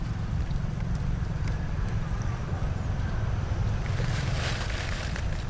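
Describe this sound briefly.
Wind buffeting the camera microphone, a steady low rumble.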